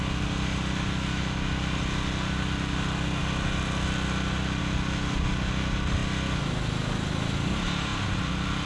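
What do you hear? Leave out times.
Steady low motor-like hum.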